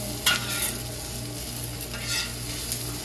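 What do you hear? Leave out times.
A metal spatula scraping and stirring shredded cabbage on a hot steel plow-disk discada over charcoal, the cabbage sizzling as it fries.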